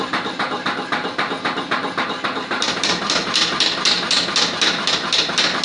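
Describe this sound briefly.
Mechanical power hammer pounding a red-hot iron bar on its die in rapid, even blows, with a few short pauses.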